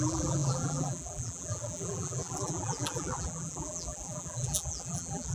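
Steady high-pitched drone of insects, with a few short bird chirps over it and a low rumble underneath.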